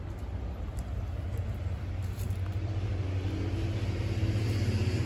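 Low rumble of outdoor background noise, growing a little louder past the middle, with a faint steady drone coming in about halfway.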